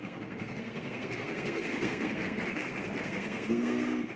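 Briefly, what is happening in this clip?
Steam locomotive chime whistle blowing a long chord.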